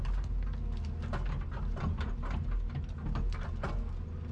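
Vehicle engine and road rumble heard from inside the cab: a steady low hum with frequent short clicks and rattles over it.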